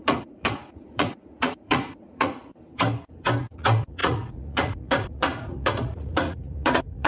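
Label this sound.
drink can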